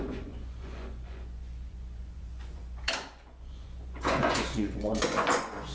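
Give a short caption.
Metal clamps clinking and clattering as they are handled on a workbench top.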